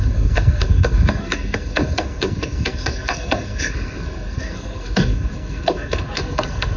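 A run of sharp, light taps or clicks, about four a second for three seconds, then a short pause and a few more.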